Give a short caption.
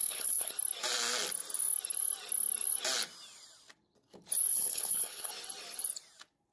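Cordless drill boring into brick with a large bit.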